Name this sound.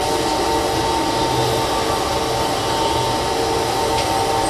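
machine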